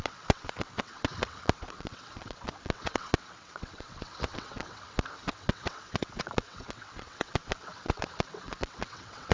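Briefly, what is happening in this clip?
Water slapping and splashing against the hull of a folding Oru kayak under way: a dense, irregular run of sharp splashes and ticks over a steady wash of water.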